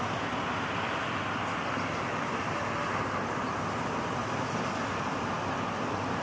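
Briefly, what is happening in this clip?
Steady, even hum of distant city traffic, with no single vehicle standing out.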